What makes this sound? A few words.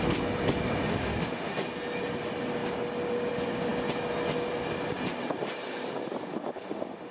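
passenger train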